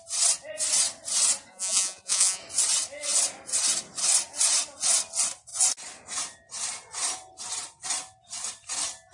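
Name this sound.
crosscut saw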